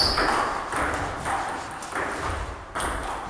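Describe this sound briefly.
Table tennis rally: the celluloid ball clicking back and forth off the rubber bats and the table top, many sharp clicks in quick succession, with further ball clicks from play at the next table.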